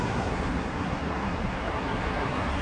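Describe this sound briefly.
Road traffic on a busy multi-lane city avenue: a steady rumble of engines and tyre noise, with passing cars and trucks swelling and fading several times.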